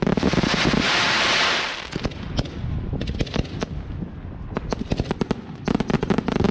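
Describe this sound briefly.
Fireworks fired at close range from ground racks of mortar tubes in a finale barrage.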